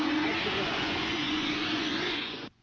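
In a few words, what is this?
blowtorch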